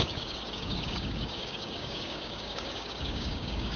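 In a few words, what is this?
ambient noise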